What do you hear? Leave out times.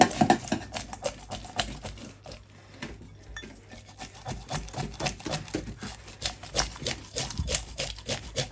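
Rim of a small stainless steel bowl scraping the scales off a whole hilsa fish: quick rasping clicks, stroke after stroke, with a few short pauses.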